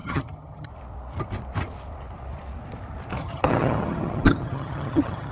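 Light knocks and metal clicks as a truck's front wheel is worked off its hub for a tyre change. About three and a half seconds in comes a sudden louder scraping rush ending in a sharp knock as the wheel comes free, over a steady low road rumble.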